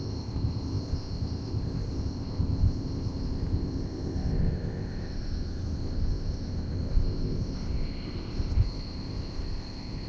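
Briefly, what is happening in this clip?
Chorus of night insects.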